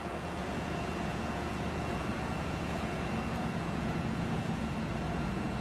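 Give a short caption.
DSB ME class diesel-electric locomotive approaching with a passenger train. Its engine is a steady low drone that grows gradually louder as it nears.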